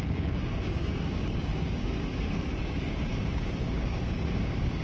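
Cars driving through deep floodwater in a road underpass: a steady, loud, low rumble.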